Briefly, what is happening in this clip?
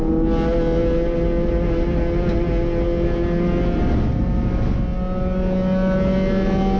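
B-Spec race car's small four-cylinder engine pulling under load.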